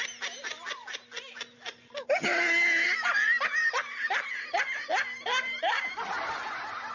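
A group of women laughing hard in quick repeated bursts, breaking into loud, high shrieks of laughter about two and a half seconds in.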